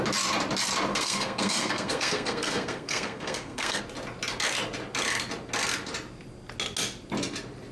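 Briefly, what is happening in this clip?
Ratchet wrench with a half-inch socket clicking rapidly as it unthreads mounting nuts from a steel housing.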